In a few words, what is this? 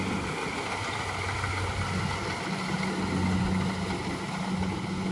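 combine harvester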